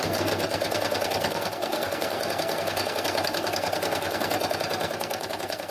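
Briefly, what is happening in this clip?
Electric sewing machine running at a steady speed, a fast even patter of needle strokes as it stitches lace trim onto a pillowcase.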